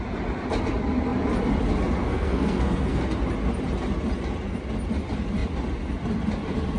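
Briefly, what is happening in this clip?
Keisei Line electric commuter train running into the station past the platform.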